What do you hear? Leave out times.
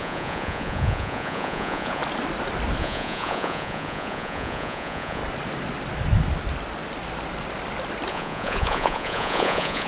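Creek water rushing steadily.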